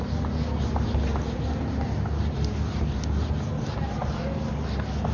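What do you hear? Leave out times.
Whiteboard being wiped clean with a cloth eraser: steady rubbing of cloth across the board's surface.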